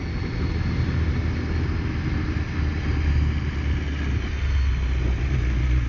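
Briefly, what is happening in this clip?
BMW HP4 motorcycle's inline-four engine running under way, a steady low rumble whose pitch steps up and down several times.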